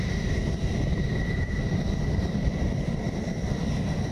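F-16 fighter jet's engine running steadily as the jet rolls along the runway: a low rumble with a high, steady turbine whine over it.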